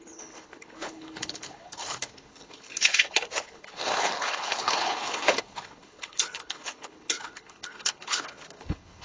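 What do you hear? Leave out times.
Steady hum of a workshop machine, with a few sharp hammer knocks on wood.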